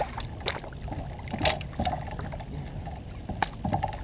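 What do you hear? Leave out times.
A hooked redfish splashing at the surface beside a kayak.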